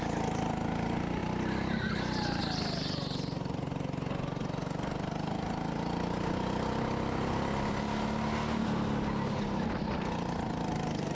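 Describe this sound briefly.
Go-kart engine running under the driver.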